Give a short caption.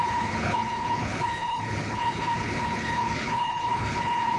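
Parked Hino 500 tractor unit with a refrigerated container running: a steady mechanical rumble under a constant high-pitched whine.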